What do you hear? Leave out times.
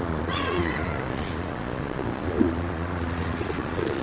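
Birds calling over a steady outdoor background hum.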